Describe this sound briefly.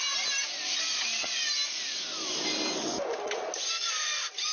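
Angle grinder with a thin cut-off wheel cutting through a rusted steel sheet-metal body panel.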